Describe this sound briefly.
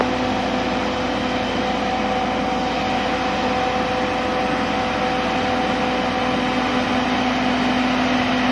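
Mobile boat hoist (travel lift) running under load as it drives slowly with a yacht in its slings: its engine and hydraulic drive give a constant hum with a steady tone.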